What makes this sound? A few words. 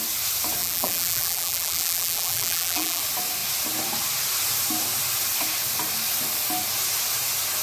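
frying onions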